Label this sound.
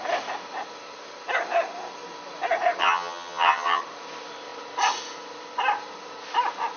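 dog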